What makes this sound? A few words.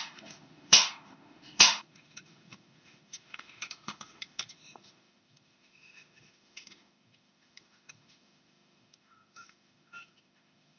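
bench grinder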